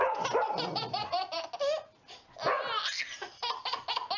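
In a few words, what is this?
baby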